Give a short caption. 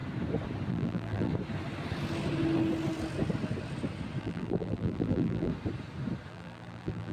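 Wind buffeting the microphone of a camera riding along a road, with road and traffic noise underneath.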